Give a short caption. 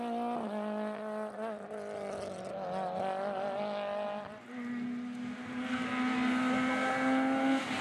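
Rally-prepared hatchback race cars accelerating hard, engines revving up through the gears with the pitch rising and dropping back at each upshift. It comes as several separate passes cut together, some stretches held at a steady high rev.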